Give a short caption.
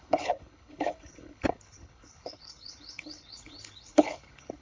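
A metal spoon knocking and scraping on a plastic plate during a meal: a handful of separate sharp clinks. Between them, a bird gives a quick run of about a dozen short high chirps.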